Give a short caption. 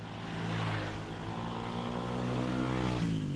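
A motor vehicle's engine approaching and passing close by.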